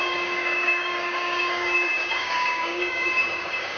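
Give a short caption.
O-scale three-rail model trains rolling on track, with steady wheel and rail clatter from a string of passing hopper cars.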